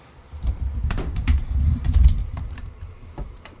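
A white thread spool being handled on a sewing machine's spool pin: irregular light clicks and knocks over low bumps, starting about half a second in and dying away near the end.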